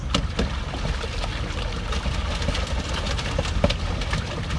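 Water dripping and splashing as a wet fish net is handled at the pond's edge, in many short irregular splashes, over a steady low motor hum.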